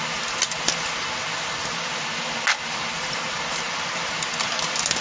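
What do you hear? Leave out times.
Scattered clicks, taps and metallic clinks of hand tools against bicycle parts during disassembly, over a steady low hiss.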